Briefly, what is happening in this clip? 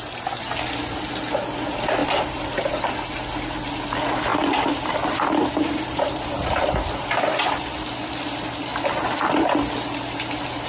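Water trickling and splashing down plastic rain-gutter chutes, with wooden balls clicking and knocking as they roll and drop along them.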